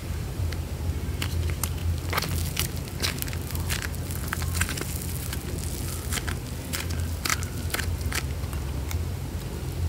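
Soft modelling clay squeezed and kneaded by hand, giving faint, scattered crackles and crunches.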